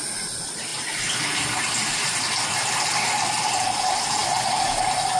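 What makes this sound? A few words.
water tap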